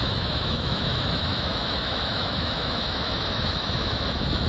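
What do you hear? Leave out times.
Muddy flash-flood water rushing past concrete bridge piers: a loud, steady rushing noise with a heavy low rumble.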